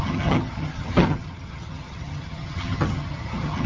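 Chevy Silverado ZR2's 6.2-litre V8 running at low revs as the truck crawls over rocks, with several sharp knocks from the truck meeting the rock. The loudest knock comes about a second in.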